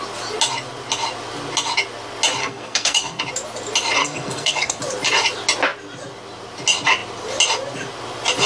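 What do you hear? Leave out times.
Kitchen knife chopping a tomato on a plastic cutting board.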